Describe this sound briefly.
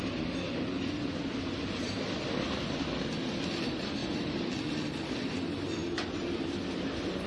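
Norfolk Southern freight cars rolling past with a steady rumble and clatter of wheels on rail.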